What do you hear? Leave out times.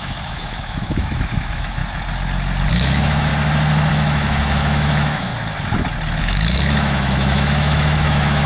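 The six-cylinder Volvo engine of a home-built tractor runs as it pulls a loaded firewood trailer, its engine note stepping up and down several times and growing louder as the tractor comes closer.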